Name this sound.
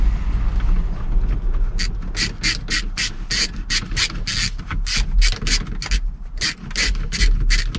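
ratchet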